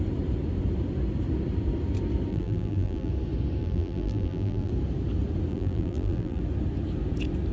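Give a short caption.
Steady low rumble of a jet airliner's cabin in flight, the wing-mounted jet engine and rushing air heard from a window seat, with a faint steady hum over it.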